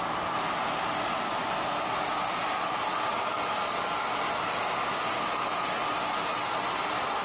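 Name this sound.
spray tan machine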